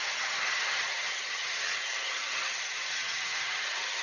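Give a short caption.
Angle grinder stripping rust off steel greenhouse pipe.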